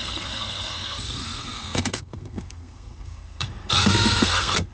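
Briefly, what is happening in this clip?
Milwaukee cordless impact driver running, driving screws through a metal bracket into a dashboard.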